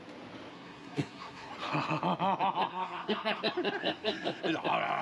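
A man laughing hard in quick, repeated ha-ha syllables, starting about two seconds in, after a single short click.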